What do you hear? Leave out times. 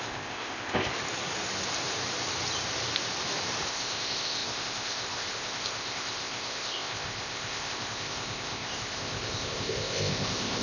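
Steady rain falling on a wire bird cage and gravel, an even hiss.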